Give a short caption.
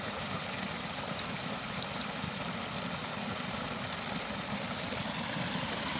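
Water rushing down a wooden flume and pouring onto a small overshot waterwheel, the diverted high flow flushing leaves out of the flume.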